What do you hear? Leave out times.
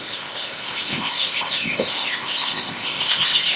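Birds chirping.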